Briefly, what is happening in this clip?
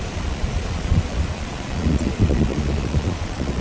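Wind gusting through the treetops and buffeting the microphone.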